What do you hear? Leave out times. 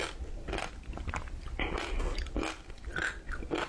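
Shaved ice mixed with passion fruit pulp being crunched and chewed close to a clip-on microphone: a dense, continuous run of crisp crunches.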